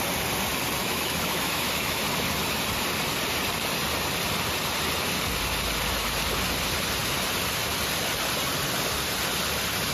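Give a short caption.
River water rushing through rocky whitewater rapids in a gorge, a steady hiss that swells and eases a few times.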